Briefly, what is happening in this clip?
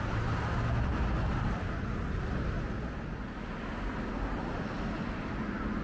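Road traffic noise.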